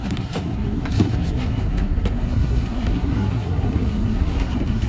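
Fishing boat's engine running steadily with a low hum, with wind buffeting the microphone.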